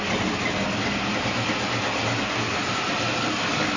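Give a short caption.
Freshly installed Chevy 355 small-block V8 idling steadily on its first run.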